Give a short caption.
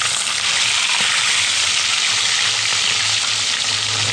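Whole trevally frying in hot oil in a pan: a steady sizzle with small pops and spits of the oil.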